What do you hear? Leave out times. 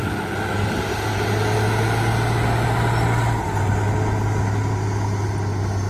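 Heavy diesel engine of earthmoving equipment working under load.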